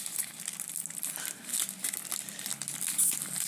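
Black plastic mailer bag crinkling and crackling in irregular bursts as fingers handle it and pick at the sticker on it.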